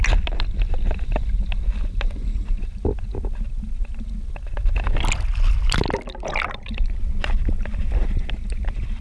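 Seawater sloshing and gurgling around a camera as it moves through and across the surface, over a steady low rumble with scattered sharp clicks. Louder rushes of water come at the start and again around five and a half seconds in.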